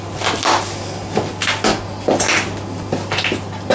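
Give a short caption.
Stiletto heels treading and grinding on chopped carrots, banana and kiwi on a tiled floor.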